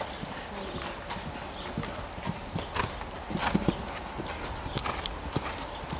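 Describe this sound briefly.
Hoofbeats of a Holsteiner mare cantering on a grass show-jumping course: an irregular run of hoof strikes with a few sharper knocks.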